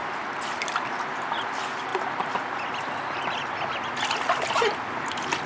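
Water trickling and lapping in a shallow plastic paddling pool as a duck and her ducklings swim about, with many small splashes and drips.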